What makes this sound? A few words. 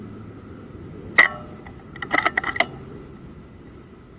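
air rifle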